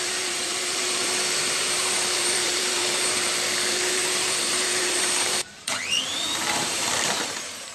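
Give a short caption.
Scarlett electric hand mixer running steadily with a constant hum, its beaters whisking raw eggs in a ceramic bowl.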